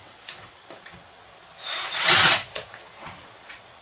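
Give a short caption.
Cordless drill driving screws into the bus's window frame in short runs.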